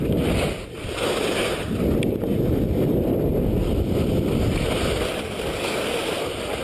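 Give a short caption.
Wind buffeting a helmet-mounted camera, with skis sliding over spring snow on a downhill run.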